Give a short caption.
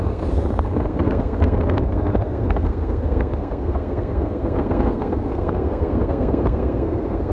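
Wind rushing over the microphone of a moving vehicle, with road and running noise underneath.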